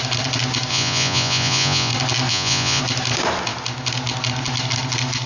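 A small motor-driven benchtop punch press running, with a rapid, even clacking from its flywheel and crank mechanism over a steady motor hum. One sharper, louder clack comes about three seconds in.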